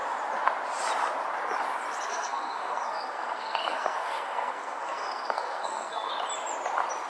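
Small birds chirping in short high calls and little trills over a steady outdoor hiss, with a few soft footsteps.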